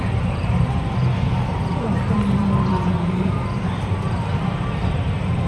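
Outdoor ambience: a steady low rumble, with faint distant voices.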